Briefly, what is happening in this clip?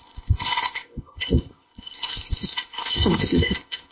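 Irregular clicks and taps of computer keyboard typing, in short uneven runs.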